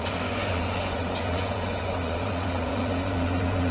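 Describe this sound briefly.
Hitachi EX200 excavator's diesel engine running steadily with a deep low drone.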